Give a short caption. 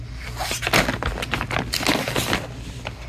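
Paper bag being handled and cut open with scissors: clusters of short snips, rustling and crinkling of the paper that come and go, over a faint steady low hum.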